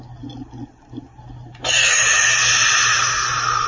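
A woman breathing out slowly through her mouth: a long, breathy exhale that starts suddenly about two seconds in, after a quiet held breath, and carries on to the end. It is the long out-breath of a yogic breathing exercise.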